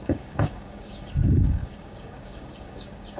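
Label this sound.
bird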